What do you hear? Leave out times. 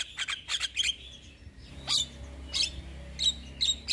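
Young Javan myna singing vigorously: a rapid, almost unbroken run of varied chattering notes, squawks and whistles.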